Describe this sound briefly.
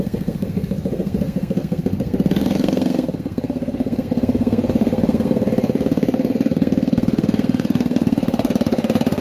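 Small motorcycle engine running while riding at low speed: a steady engine hum whose pitch rises and falls a little.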